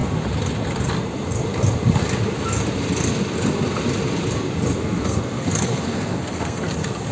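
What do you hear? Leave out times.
Passenger train coaches rolling past close by: a steady rumble of steel wheels on the rails, with scattered short clicks throughout.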